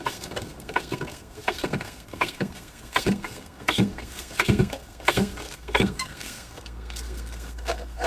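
Hydraulic trolley jack being pumped by its long handle, a sharp click or knock at each stroke, about one to two a second, as it lifts a vehicle's wheel. The clicks stop about six and a half seconds in, giving way to a steady low rumble and a single click near the end.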